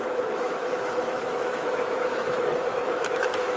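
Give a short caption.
G-scale garden railway train running with a steady electric-motor and gear hum, with a few light clicks.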